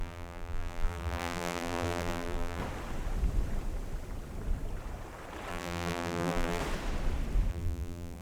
Sound of the waves, Very hot weather, In the beach
Zoom H6 XY
馬祖列島 (Lienchiang), 福建省 (Fujian), Mainland - Taiwan Border